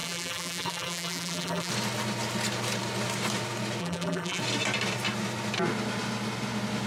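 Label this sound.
appliance motor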